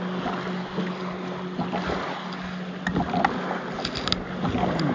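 Boat motor running with a steady low hum, over a soft wash of water and wind, with a few light clicks between about two and a half and four seconds in.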